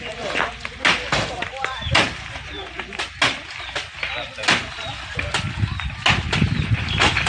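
A series of sharp, irregular knocks and clacks, typical of sugarcane stalks being tossed up and landing on the stacked load of a cane truck. A low rumble comes in near the end.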